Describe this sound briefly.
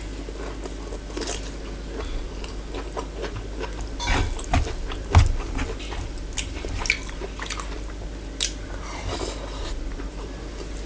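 Close-miked ASMR eating sounds: a person chewing and biting into rice and curry eaten by hand, with many short wet clicks and smacks.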